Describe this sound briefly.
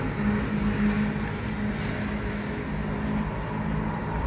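A motor vehicle's engine running, a steady low hum that wavers slightly in pitch, over a low rumble.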